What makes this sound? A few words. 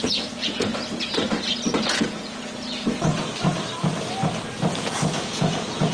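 footsteps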